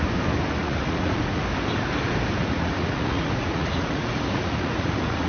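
Steady, even rushing noise with no distinct events, holding at one level throughout.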